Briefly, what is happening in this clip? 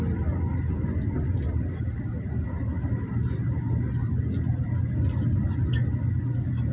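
Steady low rumble of a moving road vehicle, engine hum and road noise heard from inside the vehicle, with a few faint ticks.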